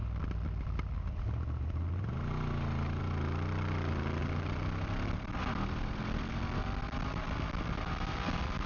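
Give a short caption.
Motorcycle engine running on the road.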